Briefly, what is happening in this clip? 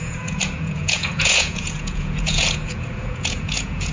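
Plastic 9×9 puzzle cube being turned by hand: sharp, irregular clicks and clacks of the layers turning and snapping into line, coming in small clusters with short pauses between.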